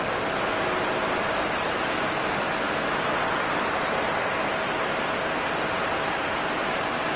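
Airbus A350-900's Rolls-Royce Trent XWB turbofan engines running at low power as the airliner rolls out along the runway after landing: a steady rumble with a faint steady hum.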